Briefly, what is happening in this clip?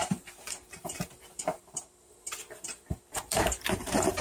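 A groundhog scratching and pawing at a towel on an upholstered chair: irregular light clicks and scratches.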